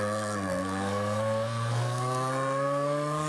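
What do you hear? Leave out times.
Fiat 850 Berlina rally car's small rear-mounted four-cylinder engine. The revs fall as it comes off the throttle into a corner.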